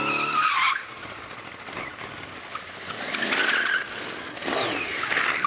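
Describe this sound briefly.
Motorcycle-and-sidecar outfit on tarmac.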